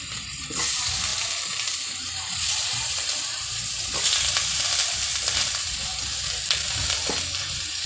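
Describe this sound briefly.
Raw chicken pieces sizzling as they are dropped into hot oil with sautéed onion and garlic in an aluminium pot.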